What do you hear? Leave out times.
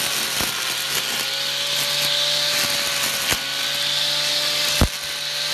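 Homemade electric grass trimmer spinning a nylon cutting line through grass: a steady motor whine that wavers and dips in pitch as it bites into the grass, over a hissing swish of cut grass.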